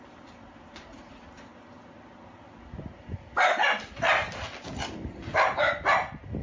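A dog barking in a quick series of about eight sharp barks, starting about three and a half seconds in.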